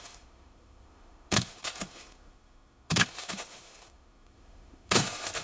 Sound effects > Natural elements and explosions
falling cone leaves powerful
Falling cone to the leaves heavily